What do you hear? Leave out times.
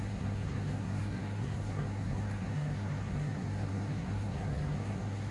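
Aquarium equipment giving a steady low hum of several fixed pitches, with faint bubbling of aerated water.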